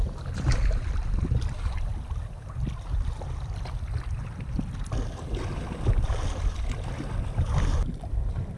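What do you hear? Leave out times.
Strong wind buffeting the microphone, heavy and rumbling, over water splashing and slapping against the kayak's bow in choppy sea, in uneven surges.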